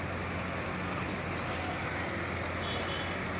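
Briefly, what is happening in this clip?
Bobcat 753 skid steer loader's diesel engine running steadily as the machine drives about.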